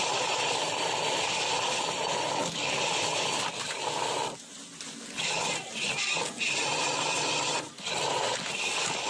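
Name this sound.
robot motor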